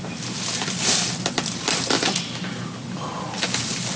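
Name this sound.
gift bag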